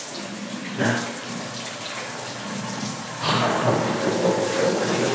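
Water pouring from a ceiling-mounted rain shower head onto a person's head and shoulders, a steady spray that grows louder about three and a half seconds in.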